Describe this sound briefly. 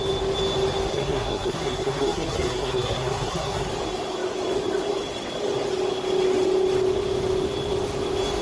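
DFW Skylink automated people-mover train running at speed on its guideway, heard from inside the car.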